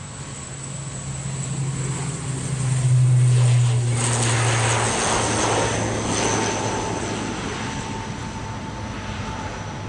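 ATR 72-600 turboprop taking off, its Pratt & Whitney PW127M engines and six-bladed propellers at take-off power giving a loud low propeller drone. The drone drops in pitch about four and a half seconds in as the aircraft passes, then fades as it climbs away.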